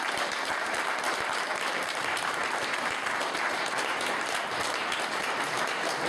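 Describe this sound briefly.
Audience applauding.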